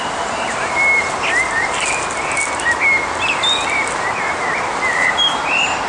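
Songbirds chirping, with many short, quick notes scattered throughout, over a steady background hiss of outdoor ambience.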